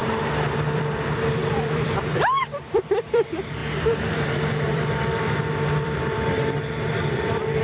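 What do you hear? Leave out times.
Engine and hydraulic drive of the Grand Éléphant, a giant walking mechanical elephant, running close by: a loud, steady machine drone with a fixed hum.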